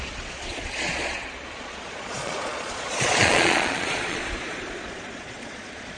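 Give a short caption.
Small waves washing onto a beach of pebbles and shell fragments.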